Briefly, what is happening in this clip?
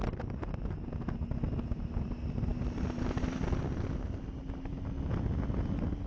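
Wind rushing over the microphone of a moving motorcycle, over the faint running note of a Triumph Tiger 800 XCx's three-cylinder engine.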